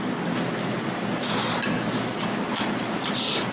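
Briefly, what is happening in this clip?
Wooden chopsticks tapping and scraping on a ceramic plate in many short clicks while someone eats the last of the noodles, with a few louder breaths or slurps.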